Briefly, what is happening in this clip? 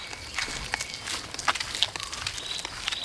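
Footsteps of several people walking on a concrete road, a run of short scuffs and taps, with a few brief high bird chirps in the background.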